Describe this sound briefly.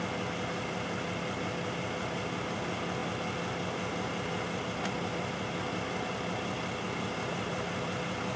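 2005 Jeep Liberty's 3.7-litre V6 idling steadily while misfiring on cylinders 4 and 6, whose ignition coils have shorted secondary windings.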